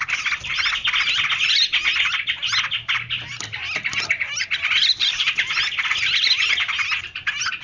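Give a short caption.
Yellow-vented bulbuls (trucukan) calling together in a dense, continuous, noisy chatter.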